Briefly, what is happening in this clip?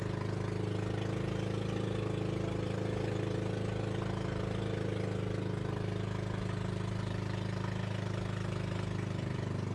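Engine of a motorized outrigger boat (banca) running steadily at constant speed, a loud even drone with no change in pitch.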